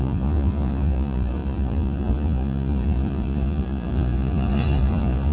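Coal hopper cars of a freight train rolling past: a steady low rumble of steel wheels on rail, with a brief high squeak near the end.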